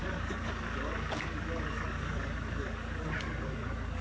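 Steady low outdoor rumble, with two brief clicks about two seconds apart.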